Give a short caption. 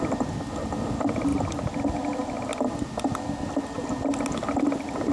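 Underwater sound on a coral reef, picked up by a submerged camera: a steady low rumble of moving water with many scattered sharp clicks and crackles.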